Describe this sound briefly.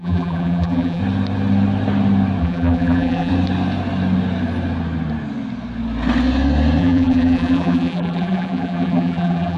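Caterpillar D6R XL bulldozer's diesel engine working under load.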